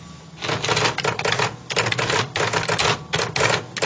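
Rapid mechanical clatter of many small clicks, starting about half a second in and coming in bursts with brief pauses, over a steady low hum.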